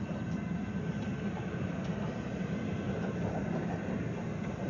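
Ichibata Electric Railway electric train rolling slowly into a station, a steady low rumble from its wheels and running gear, with a faint high steady tone above it.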